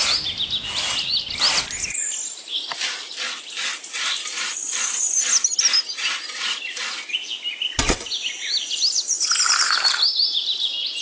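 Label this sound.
birds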